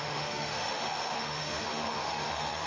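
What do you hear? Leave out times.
Quest Kodiak 100's Pratt & Whitney PT6A turboprop running on the ground.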